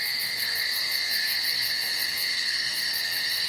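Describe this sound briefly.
A steady night chorus of insects trilling without a break.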